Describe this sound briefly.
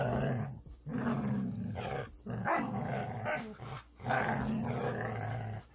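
Two dogs growling in play while tugging on a rope toy: long rumbling growls broken by short pauses, with a few short, louder barks.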